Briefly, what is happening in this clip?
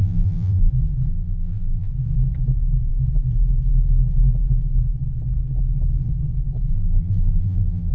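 Loud, steady low rumble inside a moving Miyajima Ropeway gondola cabin as it rides along its cable, with a few faint knocks.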